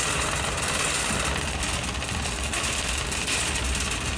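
Shopping cart being pushed, its wheels rattling steadily over a hard store floor, with a few knocks.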